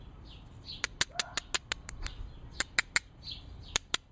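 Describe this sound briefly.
Flintknapping: a rounded hammerstone tapping and scraping along the edge of a flint biface, giving sharp stone-on-stone clicks in quick clusters, with a few heavier knocks.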